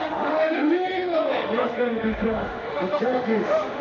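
Voices talking over a hall's PA, with crowd chatter.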